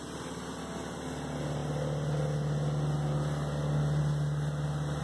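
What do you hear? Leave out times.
Elgin Pelican mechanical street sweeper's engine running with a steady hum as the machine draws near.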